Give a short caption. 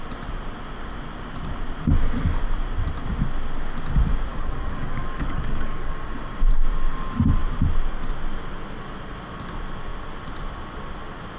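Computer mouse and keyboard clicks: scattered single clicks at an irregular pace, with a few dull thumps now and then.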